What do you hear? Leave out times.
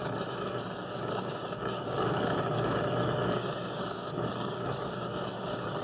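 Flex pad sander with a 60-grit disc spinning steadily while a pine bowl ring is sanded on it.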